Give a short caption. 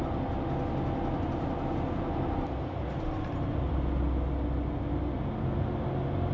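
Diesel engines of a JR Shikoku 2000 series railcar heard from inside the passenger cabin, a steady drone that slowly rises in pitch and grows louder as the train pulls away.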